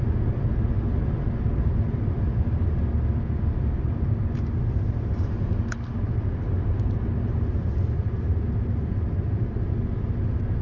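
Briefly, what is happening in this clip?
Steady road and tyre noise with engine drone inside a Hyundai Elantra's cabin at highway speed, over a constant low hum.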